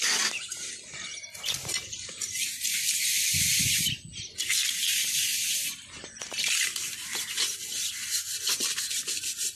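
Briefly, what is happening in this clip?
Cooking pots being scrubbed by hand: rubbing and scouring strokes that come and go, with a few sharp clinks.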